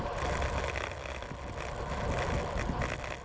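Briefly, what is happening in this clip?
Steady rush of wind on the microphone and tyre hum on asphalt from road bikes riding at about 50 km/h, swelling and easing a little at times.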